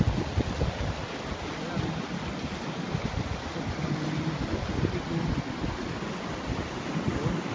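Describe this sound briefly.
Fast-flowing stream water rushing and splashing over a rock cascade, a steady wash of noise, with wind rumbling on the microphone.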